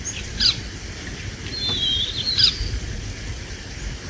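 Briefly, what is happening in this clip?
A flock of small songbirds, mostly bluebirds, giving short, scattered chirps and call notes.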